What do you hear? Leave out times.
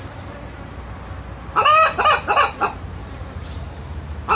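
Chickens clucking.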